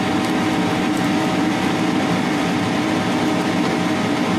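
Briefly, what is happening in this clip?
A steady machine hum with a few faint clicks scattered through it.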